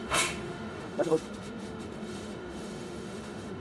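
A brief rustle of a paper towel, then a steady low background hum while a steel frying pan is handled.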